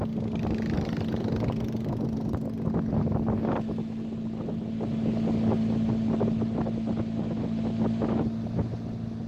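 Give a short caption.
Small motorboat's engine running at a steady speed, a constant drone underway, with wind buffeting the microphone.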